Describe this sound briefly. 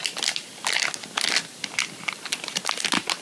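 Wrapping paper crinkling and tearing as a small gift-wrapped package is picked open by hand: irregular crackles and rustles throughout.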